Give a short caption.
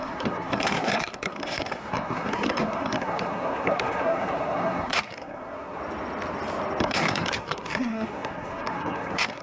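Nerf Strongarm dart blaster being primed and fired, one shot at a time.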